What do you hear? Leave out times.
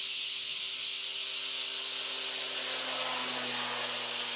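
Takasago bear cicadas (Cryptotympana takasagona) calling in a loud chorus, one continuous high buzzing hiss without breaks.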